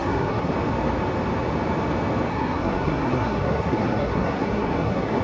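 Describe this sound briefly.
Steady industrial workshop machinery noise.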